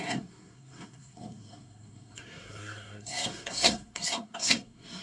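Pocket knife blade held vertical and pushed along a water-softened horn, scraping off shavings. One stroke at the start, fainter scraping through the middle, then a quick run of about six short strokes near the end.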